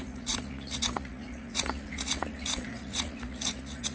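Utility knife blade shaving the broken carbon tip of a fishing rod, a quick irregular series of short scraping strokes, about three a second. The tip is being whittled thin to fit into the top guide.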